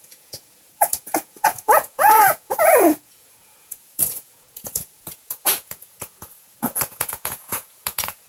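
Bolonka puppy whimpering: a few short cries about a second in, then two longer whines, the last one falling in pitch. Scattered soft clicks and rustles follow.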